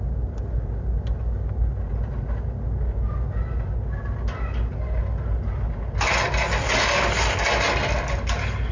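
Hand wire strippers working on a fluorescent ballast's lead wires: a few faint clicks, then a stretch of scraping and rustling about six seconds in as the insulation is pulled off, over a steady low hum.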